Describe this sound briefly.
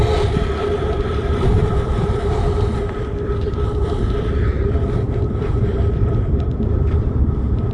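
Pro scooter wheels rolling across a hard tennis-court surface: a steady rumble with a faint humming tone from the wheels.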